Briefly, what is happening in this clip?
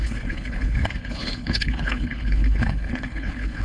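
Mountain bike rolling along a dirt singletrack, recorded from a camera mounted on the bike: a steady low rumble of tyres and ride noise, with a few sharp clicks and rattles from the bike.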